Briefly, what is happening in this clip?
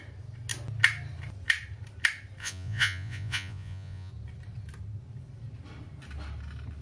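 Motex handheld emboss label maker clicking as letters are dialled on its wheel and pressed into the plastic label tape.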